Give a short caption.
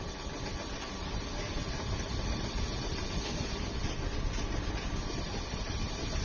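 Metal lathe running and its tool bit cutting a hardened steel manual-gearbox hub.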